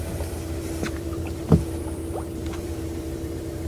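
Boat motor running with a steady hum over a low rumble, and one short knock about two seconds in.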